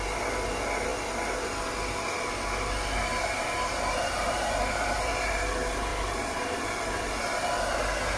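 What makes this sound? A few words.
hair dryer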